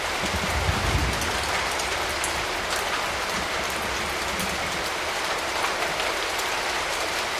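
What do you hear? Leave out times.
Heavy rain falling steadily and splashing on a hard surface, a dense even hiss with a low rumble underneath.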